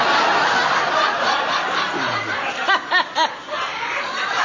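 Studio audience laughing, with one person's laugh standing out about three seconds in as three quick, loud "ha-ha-ha" syllables.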